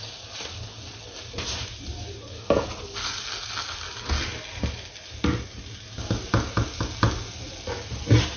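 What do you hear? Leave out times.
Butter sizzling in a non-stick frying pan while a spatula scrapes under a thick soufflé omelette, lifts it and folds it over. Soft scrapes and taps of the spatula against the pan break through the sizzle.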